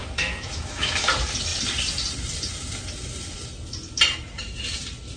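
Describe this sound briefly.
Kipes (bulgur and ground-beef croquettes) sizzling in hot oil as they are lifted out with a spoon, with light clinks of the spoon against the pot.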